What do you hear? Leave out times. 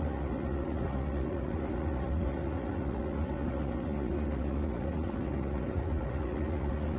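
Train running through a tunnel, heard from inside the driver's cab.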